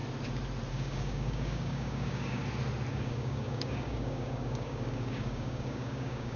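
Paper and cardboard trash burning in a metal fire pit: a steady hiss with a few faint crackles and pops, the sharpest about three and a half seconds in, over a low steady rumble.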